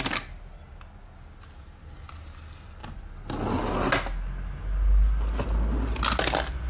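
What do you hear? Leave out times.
Toy car packaging being opened and handled: five short bursts of rustling, each with sharp clicks, separated by quiet gaps.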